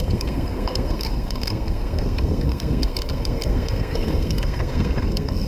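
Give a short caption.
Mountain bike riding fast down a rough gravel trail, heard from a handlebar-mounted camera: wind buffeting the microphone and tyres rumbling over the dirt, with many sharp clicks and rattles from the bike over bumps.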